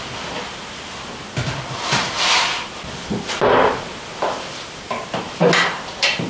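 Things handled on a desk: a laptop lid shut and a mug set down, with one sharp knock about three and a half seconds in, then clicks near the end as a table lamp's pull-chain switch is pulled.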